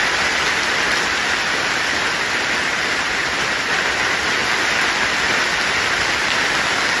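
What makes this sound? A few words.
rain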